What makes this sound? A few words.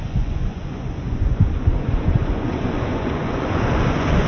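waves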